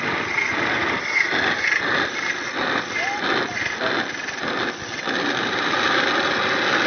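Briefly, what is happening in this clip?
Bicycle-driven sharpening machine.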